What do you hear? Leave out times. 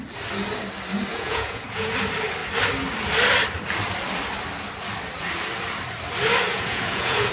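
Radio-controlled drift cars whirring as they slide around a carpet track.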